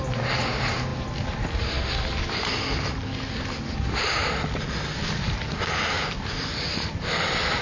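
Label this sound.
breathing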